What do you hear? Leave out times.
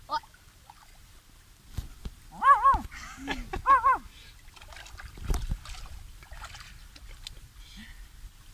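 Shallow river water sloshing and splashing around people's legs and hands as a giant Wels catfish is held in the water for release.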